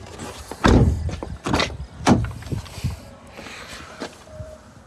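A few clunks and clicks from a 2010 Kia Soul's rear door being unlatched and opened. The loudest thump comes about half a second in, and a sharp click follows about a second and a half later.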